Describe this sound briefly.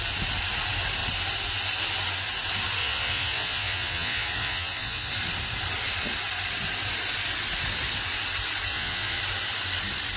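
Loud, steady hiss of steam from NSW C35-class steam locomotive 3526, blowing from its open cylinder drain cocks as it moves slowly.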